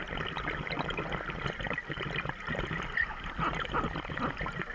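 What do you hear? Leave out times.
Scuba diver breathing through a regulator underwater.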